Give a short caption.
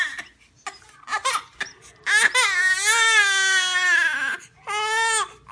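Newborn baby crying in high-pitched wails.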